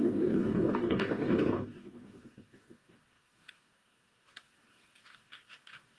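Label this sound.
angle grinder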